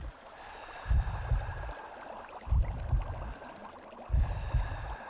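Water bubbling and gurgling, with a deep double thump, like a slow heartbeat, repeating about every second and a half.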